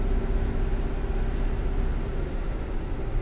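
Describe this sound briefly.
Onboard running sound of a JR Hokkaido KiHa 183 series diesel railcar: its DML30HSI V12 diesel engine is under power with a steady drone over the wheel and rail noise.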